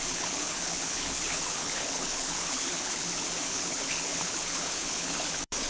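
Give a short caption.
Steady rush of a shallow stream flowing over rocks, with light splashing as hands wash something in the water.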